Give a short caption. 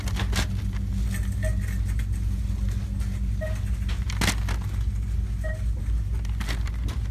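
Steady low hum of store ambience.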